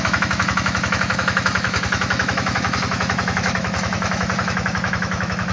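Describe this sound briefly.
Two-wheel hand tractor's engine running steadily at idle.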